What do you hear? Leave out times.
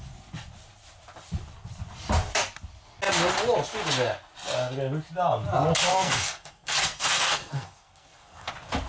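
Intermittent knocks, clicks and thuds of train seat cushions being taken off their metal seat frames and handled, with indistinct men's voices in the latter half.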